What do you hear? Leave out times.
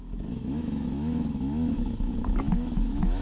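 Dirt bike engine revving up and down over and over as it climbs rocky ledges.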